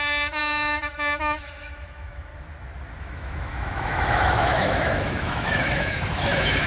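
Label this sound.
train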